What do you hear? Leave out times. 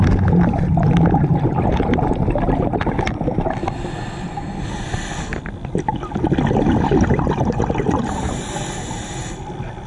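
Scuba diver's breathing heard underwater: exhaled bubbles gurgling and rumbling, broken by three short hisses of the regulator.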